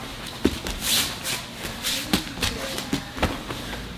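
Two people grappling on foam mats: heavy cotton jiu-jitsu gi fabric rustling and scuffing, with several dull thumps of hands, feet and knees landing on the mat as a guard pass is drilled.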